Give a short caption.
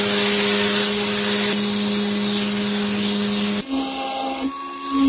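Belt grinder running with a steady motor hum while the abrasive belt grinds a steel scissor blade, a loud hissing rasp over the hum.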